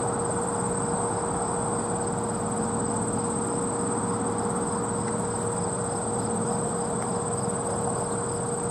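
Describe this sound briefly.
Crickets or other insects chorusing: a steady, high-pitched continuous trill with a fainter, evenly pulsing insect call beneath it. It runs over a low, steady rushing background noise and a faint steady hum.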